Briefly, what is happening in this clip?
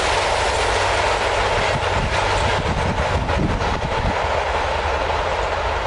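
ED4M DC electric multiple unit passing close at speed, its wheels rumbling and clattering over the rails.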